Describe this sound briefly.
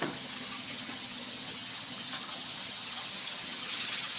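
Chicken frying in oil in a pan, sizzling steadily as it is stirred with a wooden spatula.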